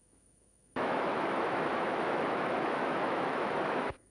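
Radio static hiss from a Kenwood TS-790E amateur transceiver switched to receive, switching on abruptly about a second in and cutting off sharply three seconds later. No voice from the ISS comes through it; the question goes unanswered and is repeated.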